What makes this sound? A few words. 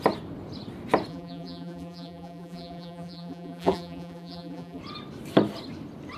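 chopping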